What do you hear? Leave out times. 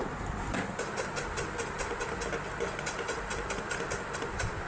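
Chips chaat being mixed in glass and steel bowls: a busy run of clinks, knocks and crunches of crushed potato chips.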